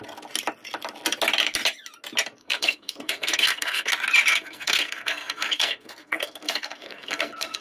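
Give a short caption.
Rapid, dense clattering and knocking of wooden fingerboard ramps and obstacles being picked up and set down on a wooden table, sped up in a time lapse.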